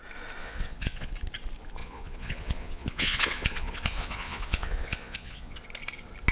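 Plastic clicks, taps and rattles from the small carrying case and colour-coded vials of a Magnaflux Spot Check dye-penetrant kit being handled and clicked together. There are brief rustles about three seconds in and again near the end.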